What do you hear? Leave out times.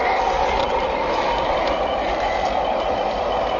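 1/10-scale RC crawler's electric motor and gear drive whining steadily, the pitch drifting a little as it crawls over sandy mounds.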